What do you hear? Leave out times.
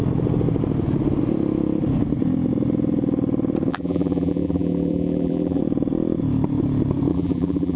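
Onboard sound of a 140 cc pitbike supermoto's single-cylinder engine, revving up and down repeatedly as it is ridden hard through corners.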